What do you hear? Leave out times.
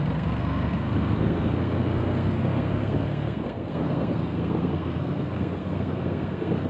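Motorcycle engine running while riding, its pitch rising and shifting with changes in speed, under a steady rush of wind and road noise.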